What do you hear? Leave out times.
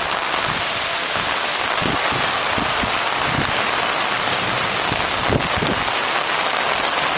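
Heavy rain pouring down in a steady downpour onto grass and shrubs.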